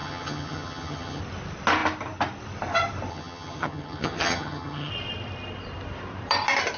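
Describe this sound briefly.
Steel cookware on a gas stove clinking and knocking.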